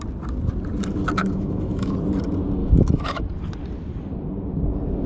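Metal clinking and scraping in short clusters: a rusty shovel head and other scrap iron being handled and pulled off a fishing magnet. A low engine hum runs behind.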